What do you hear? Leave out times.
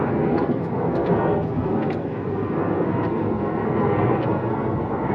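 Jet airliner flying overhead, its engines making a steady, unbroken noise.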